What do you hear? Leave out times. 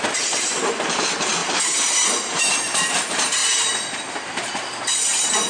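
Stainless-steel Budd passenger cars of VIA Rail's Canadian rolling slowly past, their wheels giving short high-pitched squeals on the curving track and clacking over rail joints.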